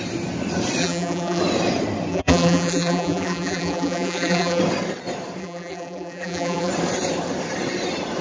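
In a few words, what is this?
freight train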